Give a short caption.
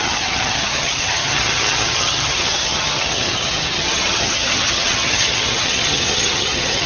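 Steady outdoor background noise: a low, fluctuating rumble under an even hiss.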